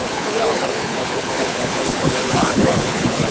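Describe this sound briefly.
Ocean surf breaking on a rocky shore, a steady wash of water, with wind blowing on the microphone and voices of people in the background.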